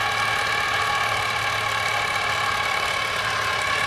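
Vintage 16mm movie camera's drive mechanism running: a steady, even whir with a constant high whine.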